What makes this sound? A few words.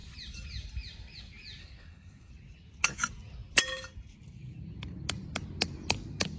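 tent poles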